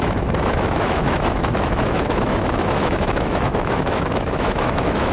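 Strong wind buffeting the microphone, a steady low rush, with the surf of choppy waves breaking against a rocky breakwater beneath it.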